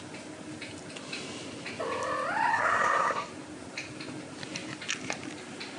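Young kitten mewing once, a high cry that rises and then falls in pitch, about two seconds in. A few light clicks follow about five seconds in.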